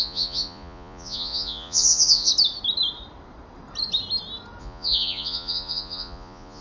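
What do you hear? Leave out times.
Small birds chirping.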